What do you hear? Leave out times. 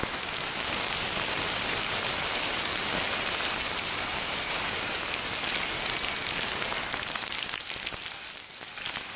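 Steady crackling hiss, mostly high-pitched.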